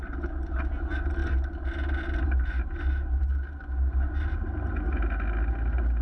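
Polaris RZR S 800 side-by-side driving across lake ice, its engine running steadily under heavy wind buffeting on the microphone.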